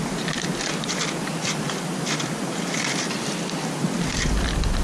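Tabby cat eating wet food from a plastic tray: faint, irregular small clicks and smacks of its chewing. A low rumble comes in about three and a half seconds in.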